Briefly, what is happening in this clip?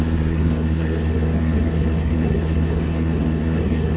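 Boat engine running at a steady, even pitch, with water rushing and splashing along the hull.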